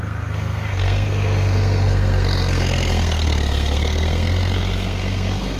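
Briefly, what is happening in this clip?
Diesel engine of a Komatsu D30P crawler bulldozer working under changing load.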